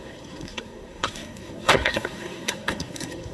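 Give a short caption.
Small axe splitting kindling on a wooden chopping block.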